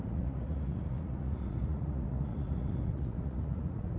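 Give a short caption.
Steady low wind rumble on the microphone, with faint clicks and taps as a striped bass is handled on a measuring board.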